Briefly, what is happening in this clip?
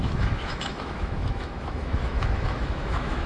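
Elevated work platform truck running with a steady low rumble.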